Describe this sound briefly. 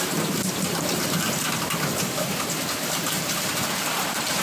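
Steady rain of a thunderstorm falling, with many sharp taps of single drops.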